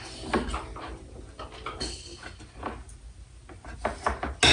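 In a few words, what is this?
can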